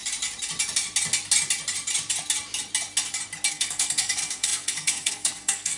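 Eggs being whisked fast in a glass measuring jug, the utensil clicking rapidly against the glass, several strokes a second, stopping suddenly near the end. It is the raw omelette mixture of two eggs, salt and a little water being beaten thin.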